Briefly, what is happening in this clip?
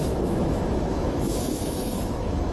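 A Hong Kong Light Rail train pulling out and running past on curved track, its wheels and motors rumbling steadily.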